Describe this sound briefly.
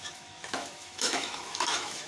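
Metal ladle stirring a thick meat-and-potato masala in a pressure cooker pot over a low sizzle.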